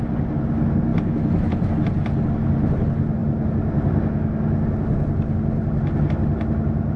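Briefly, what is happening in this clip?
Diesel engine of a Hino LKG-KV234N3 city bus running steadily, heard from inside the bus, with a constant low hum and a few faint clicks.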